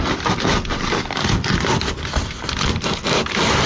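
Foil-jacketed flexible duct crinkling and rustling as gloved hands work its end over a sheet-metal collar, with irregular crackles throughout and a louder, denser stretch of rustling near the end.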